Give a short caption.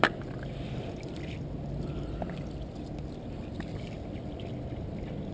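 Plastic coolant expansion tank being handled with rinse water inside.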